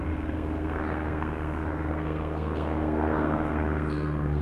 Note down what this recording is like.
Planes, flies and birds all buzzing around. Zoom H4n